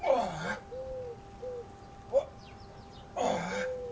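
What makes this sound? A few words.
exhalation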